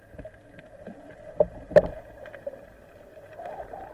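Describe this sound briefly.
Underwater sound of a spearfishing dive: a steady low hum.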